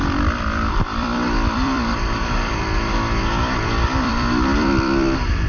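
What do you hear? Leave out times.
Motocross dirt bike engine heard on board, revving up and falling back again and again as the rider accelerates, shifts and rolls off the throttle around the track.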